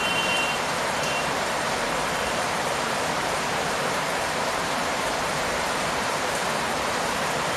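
Steady rain falling on leaves and the ground, an even hiss. Two brief high tones sound faintly about half a second and a second in.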